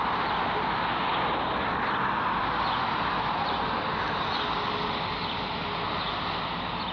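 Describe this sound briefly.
Road traffic on a multi-lane street: cars driving past with steady tyre and engine noise that swells and fades as each group goes by.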